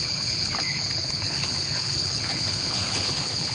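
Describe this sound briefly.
Steady high-pitched drone of a forest insect chorus, with a few faint light clicks.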